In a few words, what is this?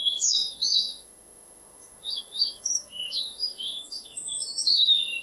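songbird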